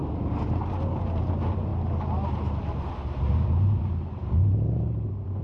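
Audi S4 engine running under load as the car drives on lake ice, its note stepping up in pitch about three and a half seconds in and again about a second later, with wind buffeting the exterior-mounted microphone.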